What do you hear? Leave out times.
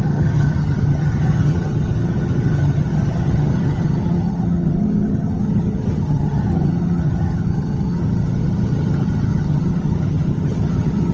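CF Moto X10 1000 ATV's V-twin engine running while riding, its pitch rising and falling with the throttle.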